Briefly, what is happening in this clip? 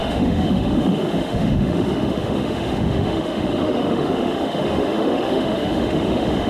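A jet airliner's engines running at a distance: a steady rumble with a thin high whine, mixed with wind noise on the microphone.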